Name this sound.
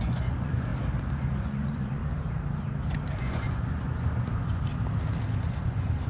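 pruners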